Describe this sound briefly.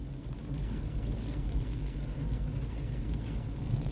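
Steady road noise inside a moving car's cabin on a rain-wet road: a low, even rumble of engine and tyres with a fainter hiss over it.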